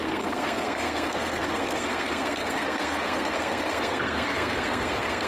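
Small wheels of a rolling suitcase rumbling steadily over rough pavement as it is pulled along, with a few light knocks from bumps and joints.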